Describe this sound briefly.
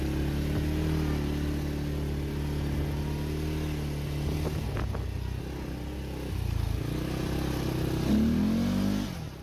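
CFMoto CForce 400 ATV engine running while riding, its pitch rising and falling as the throttle is opened and eased off.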